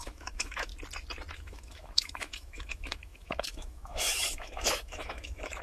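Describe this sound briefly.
Close-miked chewing and biting of spicy stir-fried flat noodles and sausage: continuous wet mouth clicks and smacks, with several louder bursts spread through, over a steady low hum.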